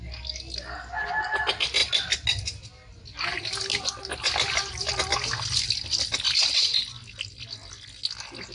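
Water splashing and dripping in quick clusters as a wet baby macaque is hand-washed beside a tub, with chicken clucks and calls from the yard.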